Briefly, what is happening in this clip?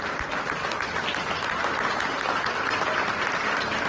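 A large crowd applauding.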